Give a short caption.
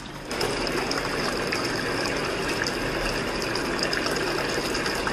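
Water from a small tabletop waterfall fountain splashing and trickling steadily as it pours from two tiered bowls into a pebble-filled basin.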